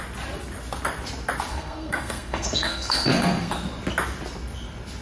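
Table tennis rally: the ball clicking back and forth off rubber paddles and the table about twice a second, stopping about four seconds in when the point ends. A brief high squeak sounds about two and a half seconds in, near the loudest hit.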